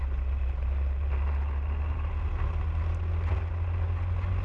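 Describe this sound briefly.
Briggs & Stratton LO206 single-cylinder four-stroke kart engine running hard, heard from on board the kart.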